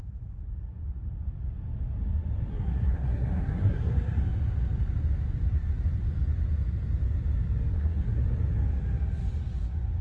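An Amtrak Acela high-speed trainset passes at speed: the rumble and rush of its wheels on the rails builds, holds loud through the middle and eases off near the end. A faint whine drops in pitch as the train goes by, and there is a brief hiss near the end.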